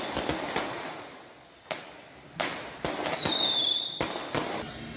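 Firecrackers going off in the street: sharp bangs and crackling in bursts. About three seconds in, a high whistle falls in pitch and ends in a loud bang.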